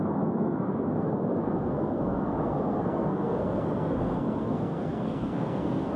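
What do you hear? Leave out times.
The Red Arrows' BAE Hawk T1 jets flying a formation display overhead.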